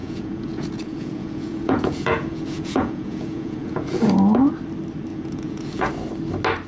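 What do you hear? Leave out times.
Wooden straight knitting needles clicking and tapping against each other as stitches are purled in chunky yarn.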